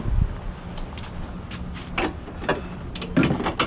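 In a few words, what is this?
wrench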